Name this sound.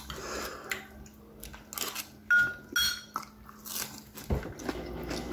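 chewing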